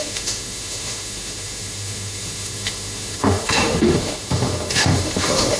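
Onions frying in oil with a faint, steady sizzle. About three and a half seconds in, a wooden spatula starts stirring and tossing them with chopped coriander in a non-stick pot, giving loud, irregular scrapes and knocks against the pan.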